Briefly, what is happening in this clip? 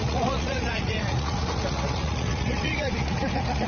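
Steady low rumble of a running engine, with voices chattering in the background.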